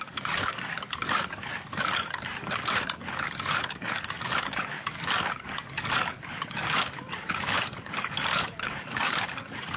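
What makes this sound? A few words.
footsteps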